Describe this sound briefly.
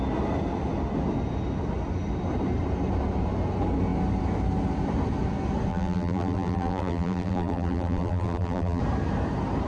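Running noise of a JR East E129-series electric train heard from inside the car: a steady low rumble of wheels on rail, with a few faint knocks.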